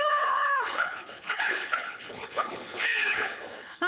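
A toddler laughing and squealing in several high-pitched bursts.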